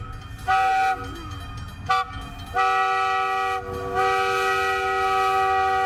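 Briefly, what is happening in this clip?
The 1910 McKeen motor car approaching a road crossing and sounding its multi-note horn in the grade-crossing pattern: two blasts, a short one.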